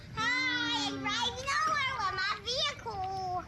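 Children's high-pitched, excited voices calling out in a hot tub, over the steady low rush of the bubbling jets.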